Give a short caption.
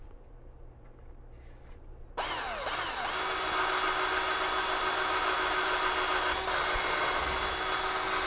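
Small cordless drill drilling pilot holes through a soft balsa wing leading edge.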